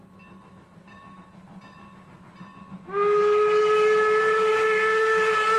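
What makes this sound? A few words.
steam whistle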